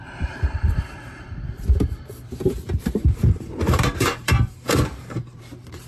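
Metal trading-card tin being handled and opened: a rubbing, scraping sound as hands work at the lid, then a run of sharp knocks and clanks as the lid comes off and is set down.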